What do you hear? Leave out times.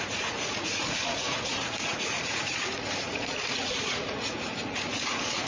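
Scissors cutting through brown pattern paper: a long run of snips with the paper rustling and crinkling as it is held down and moved.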